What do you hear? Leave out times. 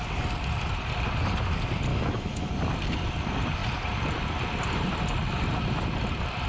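Steady wind rushing over the microphone of a cyclist riding at speed, with a faint steady hum underneath.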